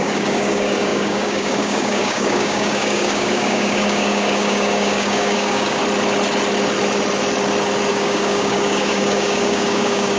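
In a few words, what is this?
paramotor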